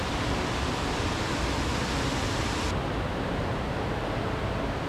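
Mountain stream rushing over a rocky cascade: a loud, steady wash of white water. About halfway through, the hissing top of the sound drops away and the rush goes duller.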